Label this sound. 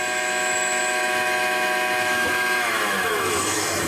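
CNC lathe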